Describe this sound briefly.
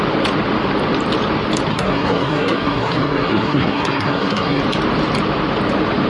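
Close-miked chewing of a mouthful of rice and chicken curry eaten by hand.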